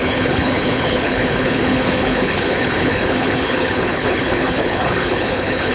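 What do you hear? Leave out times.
Coal train's hopper cars rolling past: a steady, loud rumble of steel wheels on rail, with a steady whine from the wheels running through it.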